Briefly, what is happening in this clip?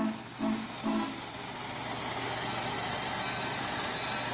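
Steam locomotive whistle.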